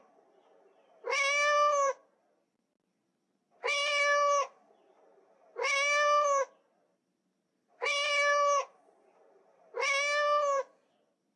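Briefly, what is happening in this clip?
Domestic cat meowing.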